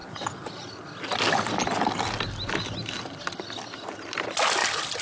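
A hooked bass splashing at the surface of the lake as it is reeled in, in short bursts, with the loudest, sharpest splash about four and a half seconds in.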